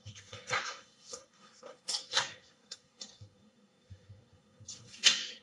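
A sheet of paper being handled and slid across a wooden desk, with several short rustles, the loudest about five seconds in.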